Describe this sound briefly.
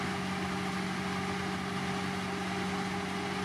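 Diesel engine of a heavy road-construction machine running steadily at a constant speed.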